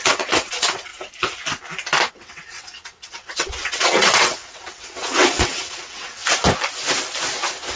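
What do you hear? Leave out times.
Plastic shrink-wrap being torn and peeled off a vinyl LP jacket: irregular crinkling and crackling.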